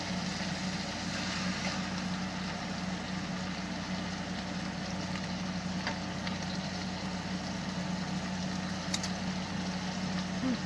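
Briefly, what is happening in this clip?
Small window air conditioner running steadily: a constant hum with fan rush, with a few faint clicks.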